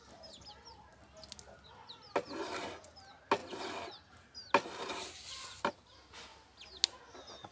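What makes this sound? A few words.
pouring water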